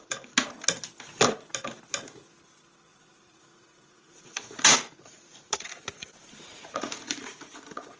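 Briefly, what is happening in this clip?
Scattered plastic clicks, knocks and rattles from a Bosch MUM 4 kitchen machine being handled: the whisk being fitted, the swivel arm being moved and locked, and the rotary switch being turned.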